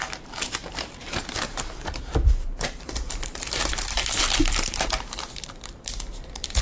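Foil trading-card pack wrappers crinkling and tearing as they are handled and opened, in uneven crackly bursts that grow louder about halfway through and again near the end.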